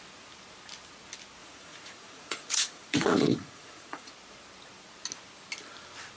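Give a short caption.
Automatic self-adjusting wire stripper: a few light clicks as it is set on the wire.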